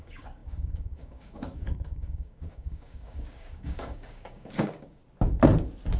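A trombone being handled: a few sharp knocks and clunks, the loudest cluster about five and a half seconds in, over low rumbling handling noise.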